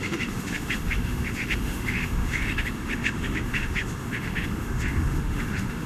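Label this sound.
duck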